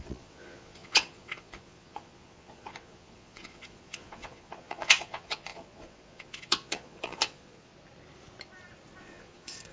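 Metal 8mm spanner clicking and tapping on the small bolt of a crankshaft position sensor as the bolt is turned a few more turns to loosen it. The clicks are sharp and irregular, with a small cluster about halfway through.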